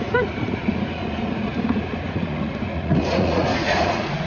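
Lightning McQueen ride-on toy car driving over a concrete patio: its small electric drive whirring steadily while the hard plastic wheels rumble and clatter on the concrete, louder for a moment about two-thirds of the way through.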